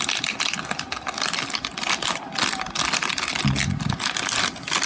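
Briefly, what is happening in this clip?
Thin clear plastic bag crinkling as fingers pick at it and pull it open, a steady run of quick, sharp crackles.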